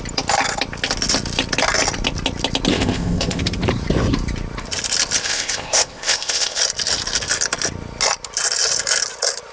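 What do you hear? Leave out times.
Long steel engine bolts clinking and rattling against each other, in quick irregular clinks, as handfuls are sorted between a metal pot and a plastic basin.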